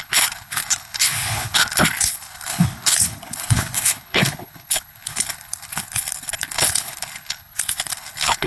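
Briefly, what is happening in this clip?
Thin dry twigs snapped by hand and laid onto a small kindling fire: sharp cracks at irregular intervals, with rustling of the sticks between them.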